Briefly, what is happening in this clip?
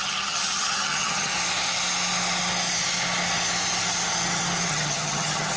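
Twin Rolls-Royce BR710 turbofans of a Bombardier Global 5000 business jet spooling up to takeoff power as the jet accelerates down the runway.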